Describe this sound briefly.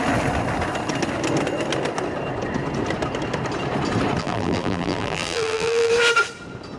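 Miniature ride-on train running along its track, with the steady rumble of wheels on rails.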